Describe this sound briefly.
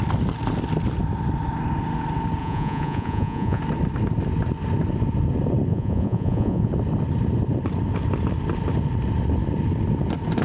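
Drone propellers running with a steady whine, heard from the camera aboard it, with several sharp clicks in between.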